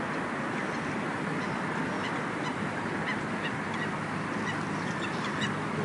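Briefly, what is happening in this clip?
A large flock of waterbirds floating on the lake, calling: many short, high calls scattered throughout over a steady hiss of wind and water.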